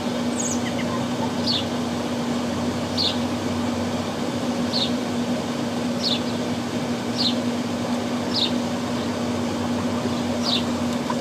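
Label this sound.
bird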